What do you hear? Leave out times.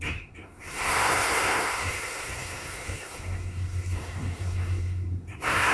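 Pressurised Freon refrigerant hissing out of an opened copper line on a window air conditioner.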